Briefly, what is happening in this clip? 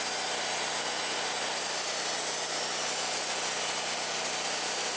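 Wood-Mizer LT40 Wide band sawmill cutting along a pine log: the engine runs steadily under load beneath the loud hiss of the band blade in the wood.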